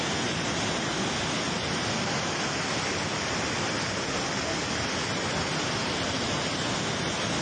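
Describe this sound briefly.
Waterfall and river in flood after heavy rain, muddy floodwater pouring down and rushing in a loud, steady, unbroken noise.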